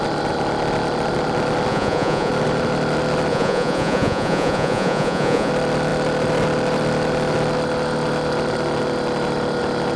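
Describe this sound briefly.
Yamaha Tracer 7's 689 cc parallel-twin engine running at a steady cruise, its note drifting slightly up and down over a constant haze of wind and road noise.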